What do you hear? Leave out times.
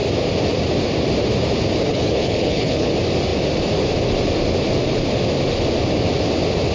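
Steady rush of river water pouring over a dam spillway.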